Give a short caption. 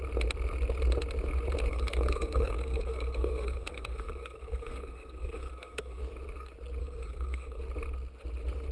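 Mountain bike rolling down a dirt and gravel trail, heard from a camera mounted on the bike: wind rumbling over the microphone, tyre noise on the loose surface, and the bike rattling with frequent sharp knocks over bumps.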